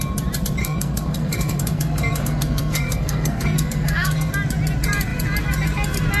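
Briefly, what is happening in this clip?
Freight train passing close by: a loud, steady rumble of wheels and cars.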